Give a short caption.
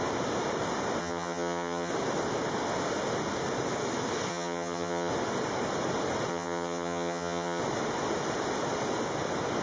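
Fast river water rushing steadily through a standing wave and breaking into whitewater.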